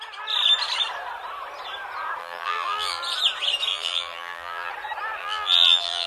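A dense chorus of many small birds chirping and calling at once, with overlapping short chirps that continue without a break.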